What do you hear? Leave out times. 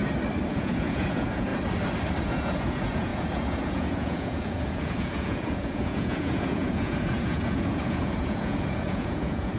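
Freight train cars rolling past: autoracks, hopper cars and tank cars on steel wheels, a steady rumble with the wheels clacking over the rails.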